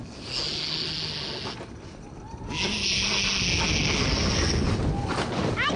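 Alpine coaster sled running downhill on its steel rails: a steady rumble and rattle of the wheels with hiss and wind on the microphone, growing louder about halfway through.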